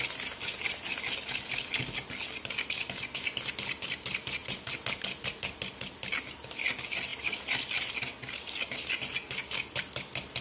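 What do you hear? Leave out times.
A metal fork beating eggs and cream in a plastic mixing bowl, the tines clicking rapidly and rhythmically against the bowl as the liquid is whisked.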